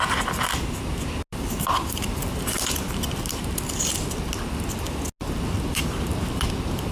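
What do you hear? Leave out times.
Paper and cardboard packaging of a new iPhone box crinkling and crackling as it is unpacked by hand: the paper wrap inside the box is peeled and the paper-wrapped charging cable is handled.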